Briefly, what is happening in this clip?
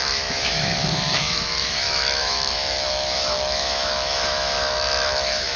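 Andis AGC two-speed electric dog clipper running with a steady hum as it shaves through a dense, thick coat.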